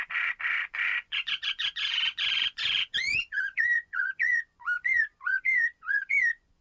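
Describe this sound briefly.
Black-throated laughingthrush singing: a long, varied run of loud whistled phrases made of fast repeated notes and rapid trills.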